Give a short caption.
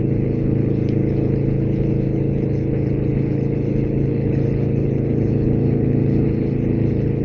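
Motorcycle engine running steadily at constant cruising speed on a freeway, its pitch and loudness holding level throughout.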